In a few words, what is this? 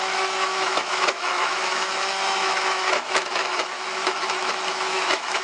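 blender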